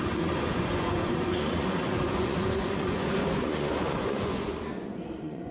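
London Underground tube train running along a station platform, a steady rumbling noise with a steady hum through it, dying away about four and a half seconds in.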